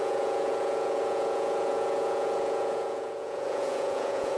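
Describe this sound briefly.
Toilet-roll and kitchen-towel rewinding line running: a steady machine whir with a steady hum-like tone.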